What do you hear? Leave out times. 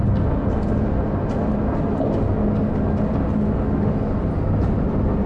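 Electric off-road Segway being ridden over paving.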